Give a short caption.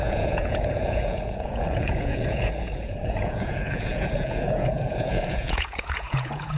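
A boat's engine running steadily, heard muffled through an underwater camera, with water gurgling and many sharp knocks.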